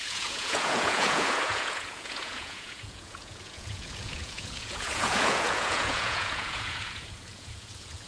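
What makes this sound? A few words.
sea waves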